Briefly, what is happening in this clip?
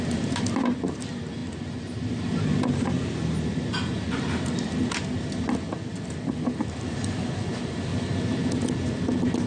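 Scissors snipping through wooden ice cream sticks, cutting the stick ends round: a series of sharp, irregularly spaced snaps.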